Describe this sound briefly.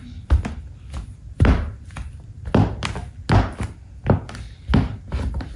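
High-heeled sandals stomping and stepping on lumps of Play-Doh and a hardwood floor.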